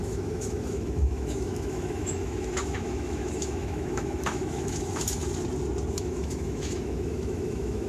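Dash 8-Q400's Pratt & Whitney PW150A turboprop engine running with its propeller turning, a steady drone heard inside the cabin. A short thump comes just under one and a half seconds in, and a few light clicks follow.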